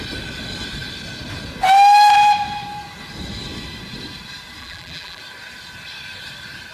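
A steam locomotive whistle gives one short blast about one and a half seconds in, sliding up in pitch as it opens and then holding steady, over a low rumble.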